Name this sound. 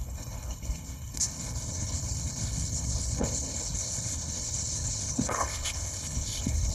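cricket bat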